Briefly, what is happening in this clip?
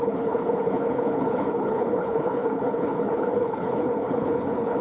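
Keikyu 1000 series electric train running past, a loud steady rumble of wheels on rails with a steady hum over it.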